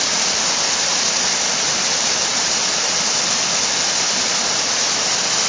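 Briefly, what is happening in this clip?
Mountain stream water tumbling over rocks in small cascades: a steady rushing and splashing.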